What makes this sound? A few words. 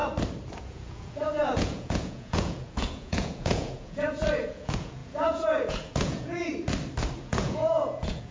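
boxing punches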